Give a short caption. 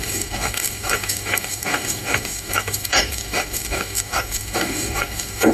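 Steel nut being spun off a threaded stud by gloved fingers: a run of faint metallic ticks and scrapes from the threads.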